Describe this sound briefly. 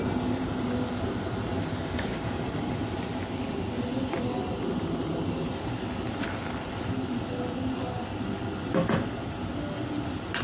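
Cookware clanking.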